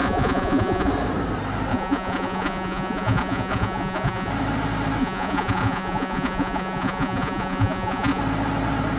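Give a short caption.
Kubota combine harvester running steadily while its unloading auger pours threshed rice into a sack.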